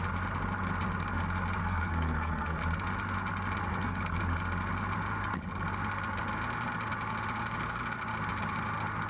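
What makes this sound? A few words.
quad engine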